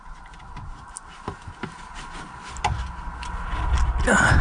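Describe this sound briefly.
Small scattered clicks and scrapes of a screwdriver working at the worn cogs inside a solar heating switch box, over a faint steady hum.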